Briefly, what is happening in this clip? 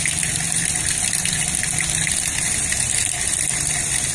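Steady rush of water at the foot of a dam spillway: an even high hiss with a low hum underneath and faint ticks now and then.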